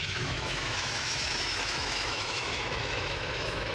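Airbus A330-900neo's Rolls-Royce Trent 7000 turbofan engines at takeoff thrust as the airliner lifts off and climbs away: a steady jet engine noise whose high hiss grows stronger about a second in.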